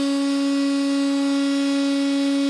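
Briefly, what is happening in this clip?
Electric router with a bearing-guided flush-cut bit running at a steady, unchanging pitch as it cuts a 1/8 inch rabbet along the edge of a plywood boat deck.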